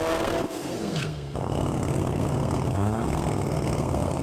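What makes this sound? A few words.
drag car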